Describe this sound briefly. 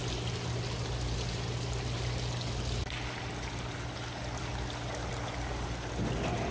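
Water pouring and splashing steadily from a tiered fountain into its pool, over a steady low hum.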